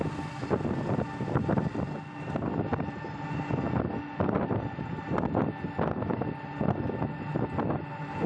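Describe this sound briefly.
Vehicle travelling along a road: a steady run of engine hum and road noise with a few fixed tones.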